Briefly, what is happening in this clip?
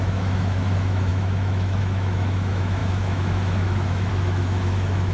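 Asphalt cold milling machine running steadily as it grinds off the old road surface and conveys the millings into a dump truck, with a constant low drone from its diesel engine.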